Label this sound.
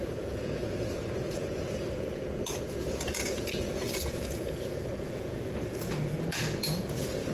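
metal tools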